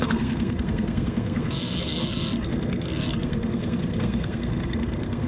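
Small outboard motor running steadily at slow trolling speed. There is a small splash about a third of a second in as a live mackerel is dropped into the water. Two short high hissing bursts come about two and three seconds in.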